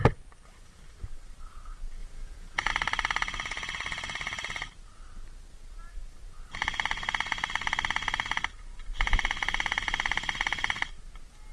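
Electric gel blaster fired on full auto in three long bursts of about two seconds each, the last two close together, its motor-driven gearbox cycling as a fast, even buzz. A single knock sounds near the start.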